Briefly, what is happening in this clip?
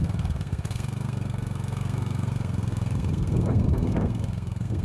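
Honda tiller's small petrol engine running just after starting, at a steady, even note.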